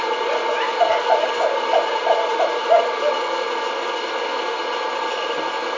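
Hot air popcorn popper running: its fan motor blowing with a steady, noisy drone. A quick series of short, higher sounds rides over it between about one and three seconds in.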